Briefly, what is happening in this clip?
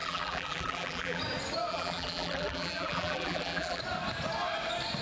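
Echoing gym noise of a youth basketball game: indistinct voices of spectators and players with a basketball dribbling on the hardwood floor.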